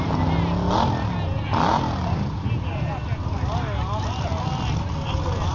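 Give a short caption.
Race truck engines running at a dirt track.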